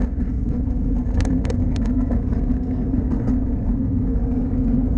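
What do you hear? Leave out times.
Steady wind and road rumble on a bicycle-mounted camera while riding along a city street.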